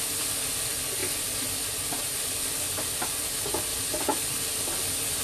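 Tomato wedges and shallots frying in oil in a wok, a steady sizzle with a few faint pops and crackles in the middle.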